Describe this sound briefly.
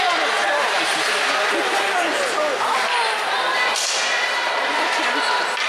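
Spectators' voices talking and calling out at an ice hockey game, mixed with sharp knocks and slaps of sticks and pucks against the ice and boards.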